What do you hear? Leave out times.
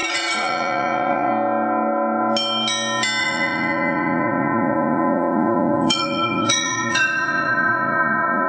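Russian Orthodox festive bell peal (prazdnichny zvon) played by one ringer working the clappers by rope.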